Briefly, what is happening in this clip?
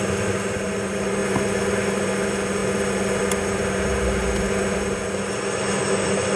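Milling machine running with a steady motor hum.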